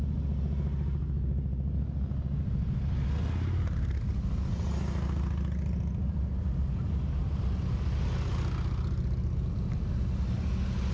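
Motorcycle engines rumbling heavily and without a break, swelling a few times as bikes pass close.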